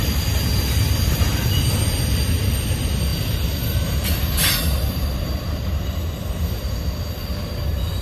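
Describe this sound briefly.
Union Pacific double-stack intermodal freight cars rolling past: a steady low rumble of steel wheels on rail.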